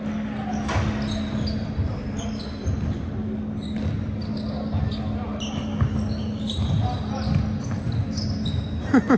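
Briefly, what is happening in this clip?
A basketball bouncing now and then on a hardwood gym floor, sharp echoing thuds in a large hall, over indistinct players' voices and a steady low hum.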